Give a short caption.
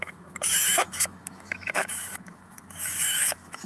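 Short bursts of scraping and rustling, about eight of them spread through the stretch, as cut log rounds are handled and shifted in dry leaves.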